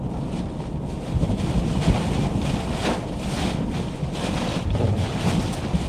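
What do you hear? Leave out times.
Storm wind in a nor'easter gusting and buffeting the microphone.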